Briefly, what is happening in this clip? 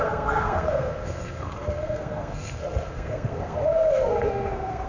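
Several wild animals calling over one another in a night-time phone recording: short, arching, hoot-like notes and longer wavering calls that fall in pitch.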